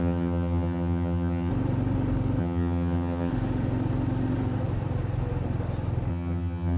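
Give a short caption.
A motor vehicle's engine runs steadily while moving slowly, a continuous drone with a low hum.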